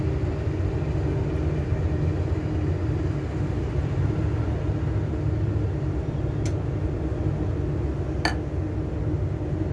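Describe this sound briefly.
Steady low hum of kitchen background noise, with a few sharp, ringing clinks of a metal knife against a glass bowl as potato filling is spread on bread.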